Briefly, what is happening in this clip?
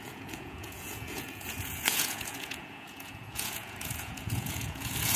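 Plastic packaging rustling and crinkling as it is handled.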